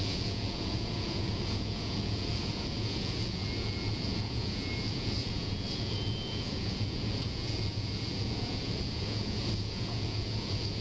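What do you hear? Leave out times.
Steady industrial noise of a robotic car-body paint booth: an even rush of air with a strong low hum, unbroken throughout, as the painting robots work.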